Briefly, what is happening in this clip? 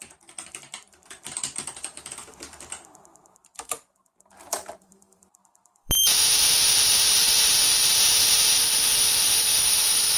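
A computer file encoded as audio for cassette storage by the data-cassette program.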